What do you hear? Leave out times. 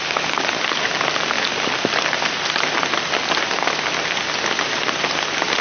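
Steady rain falling, a dense hiss of many small drops.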